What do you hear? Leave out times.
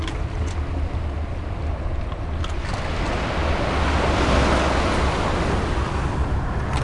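Surf washing onto a beach.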